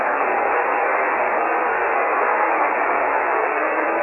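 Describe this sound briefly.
Shortwave radio static: a steady, muffled hiss.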